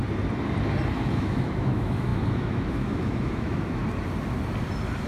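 Steady outdoor city street noise, with traffic heard as a low rumble.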